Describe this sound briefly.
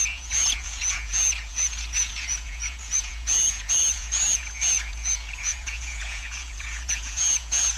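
Swiftlet colony roosting call, a recorded lure played to draw swiftlets to roost and settle in a swiftlet house.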